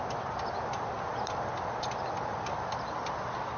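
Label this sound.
golf putter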